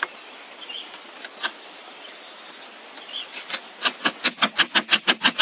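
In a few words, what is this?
hatchet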